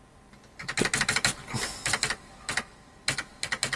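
Computer keyboard keys being tapped over and over, the numpad-plus key pressed repeatedly with Ctrl held, in quick runs of clicks. The taps come in two runs, one about a second in and one around three seconds in, with short pauses between.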